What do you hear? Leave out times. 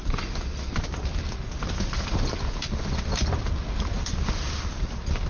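Low wind rumble, with scattered light clicks and taps at irregular moments.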